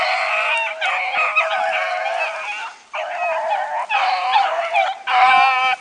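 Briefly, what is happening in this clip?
A young rabbit hound baying on a rabbit's scent trail.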